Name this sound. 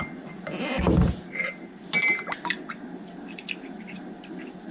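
spoon and mug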